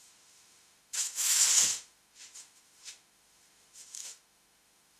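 Hands rubbing and pressing soft clay lining a ceramic bowl: one loud swipe lasting most of a second about a second in, then a few short, fainter rubs.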